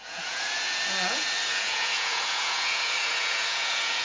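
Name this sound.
hair dryer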